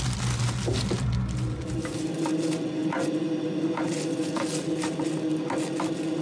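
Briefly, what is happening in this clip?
Water running from a kitchen tap into a stainless-steel sink while spinach is rinsed and handled.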